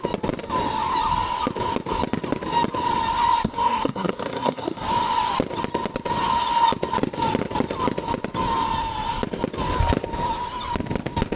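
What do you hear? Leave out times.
Aerial fireworks display: rapid bangs and crackling from shells launching and bursting.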